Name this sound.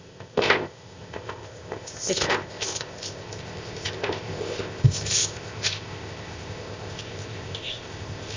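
reciprocating saw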